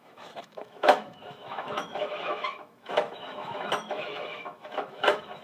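Recoil pull-starter of a Champion 6.5 HP generator engine yanked several times, the cord rasping out and the engine turning over without firing: the carburetor is empty, and the pulls draw fuel into it.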